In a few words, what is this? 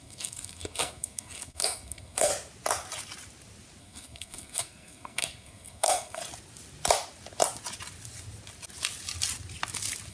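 slime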